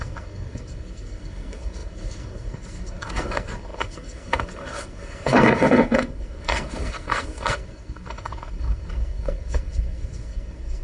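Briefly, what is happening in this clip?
Handling noise: irregular rustling and scraping as a rock specimen is moved about.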